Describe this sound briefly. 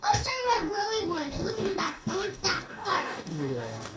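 Young children's high-pitched voices chattering, with no clear words.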